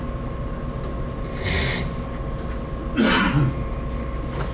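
A soft breath, then a single short cough about three seconds in, over a faint steady room hum.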